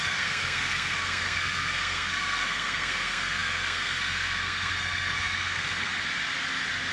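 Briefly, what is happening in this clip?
Class 180 Adelante diesel multiple unit, with its underfloor Cummins diesel engines, pulling into a station under a trainshed roof and slowing to a stop. A steady low engine hum runs under wheel clicks over the rail joints, and a high hiss from the brakes comes and goes in long stretches.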